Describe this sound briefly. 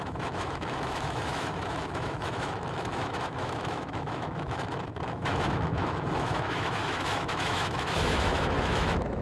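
Gale-force wind, force 10 gusting to 11, buffeting the camera microphone as a steady rough rumble.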